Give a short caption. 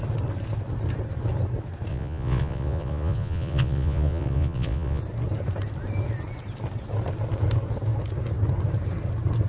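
Fire crackling: scattered sharp pops and snaps over a steady low rumble.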